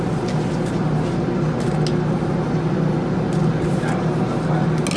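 Steady low machine hum, with a few short sharp clicks about two seconds in and again near the end.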